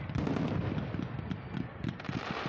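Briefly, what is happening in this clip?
Fireworks display going off without pause: a dense crackle of many small pops.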